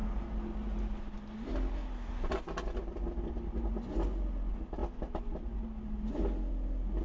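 Steady drone of a vehicle's engine and road noise while driving, with a low rumble and an even engine tone that swells slightly a few times. There are a few brief clicks. The sound cuts out completely for an instant near the start.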